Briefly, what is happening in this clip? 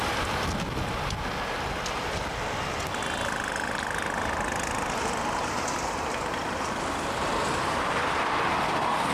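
Road traffic going by.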